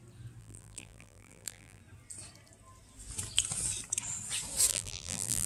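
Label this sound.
cat chewing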